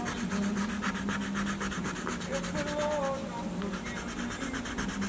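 Coloured pencil scratching over paper coated in metallic silver ink, in quick short back-and-forth strokes, several a second.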